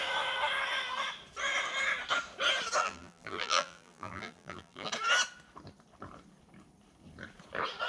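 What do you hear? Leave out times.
Feral hogs squealing.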